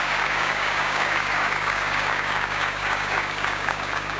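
A large seated audience applauding steadily, the clapping thinning out into scattered claps near the end.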